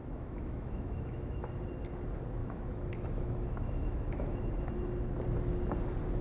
Montreal: Bonaventure Metro to Centre Bell - Bonaventure Metro to Centre Bell
equipment used: Ipod Nano with Belkin TuneTalk
Up the escalators towards Centre Bell
QC, Canada, 9 February 2009